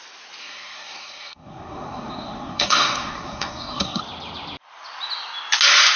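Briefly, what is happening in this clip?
A series of shots from a homemade umbrella slingshot: sharp, loud cracks of the release and of the projectile striking the target, a handful of them spread across several short takes, with quiet outdoor ambience between.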